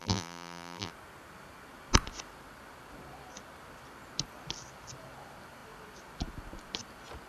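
Irregular sharp clicks and taps of a stylus tip on a drawing tablet as lines are drawn, the loudest a little over two seconds in, over a low steady hiss.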